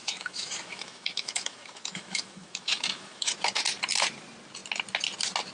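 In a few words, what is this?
paper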